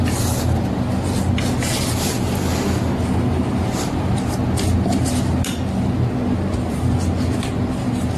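Light kitchen handling sounds: faint rustling of flatbread and paper with scattered soft clicks, the sharpest a little past the middle, over a steady low hum.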